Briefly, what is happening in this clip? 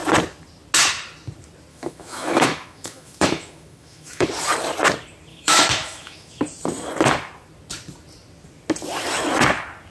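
Hockey stick shooting pucks off a plastic shooting pad, one after another: sharp clacks and slaps of the stick on puck and pad, irregularly spaced, with scraping as pucks are pulled off the pile, and a few much louder cracks.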